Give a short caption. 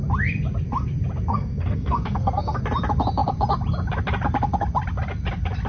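Caged decoy white-breasted waterhens calling in runs of quick, repeated short notes, in several bouts with brief pauses between.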